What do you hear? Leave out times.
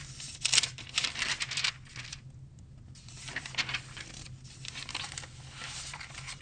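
Thin paper rustling and crinkling in repeated short bursts as pages are handled and turned.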